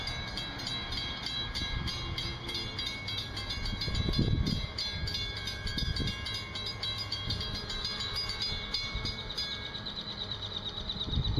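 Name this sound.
crossing bell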